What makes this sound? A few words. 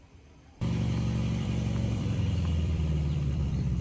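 engine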